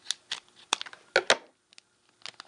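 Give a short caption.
Plastic trading-card booster-pack wrapper crinkling and crackling as it is pulled from the box and handled, in short sharp rustles.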